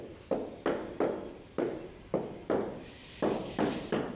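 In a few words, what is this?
knocking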